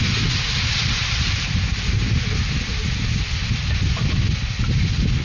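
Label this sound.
frying food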